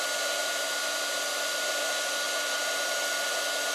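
Handheld craft embossing heat gun running steadily: an even rush of blown air with a steady motor whine, heating white embossing powder until it melts.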